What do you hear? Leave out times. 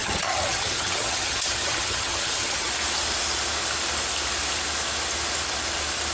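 Oil sizzling steadily as köfte of grated potato and minced meat deep-fry in a pot.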